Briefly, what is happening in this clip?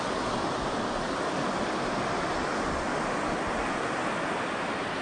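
Ocean surf breaking and washing up a sandy beach, a steady rush that swells and eases.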